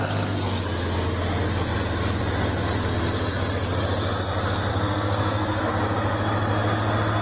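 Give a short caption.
Diesel engines of heavily loaded logging trucks running steadily on a dirt road, their pitch shifting a few times through the stretch.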